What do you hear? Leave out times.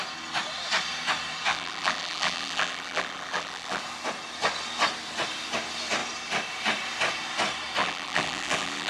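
Steam locomotive coming in alongside a platform.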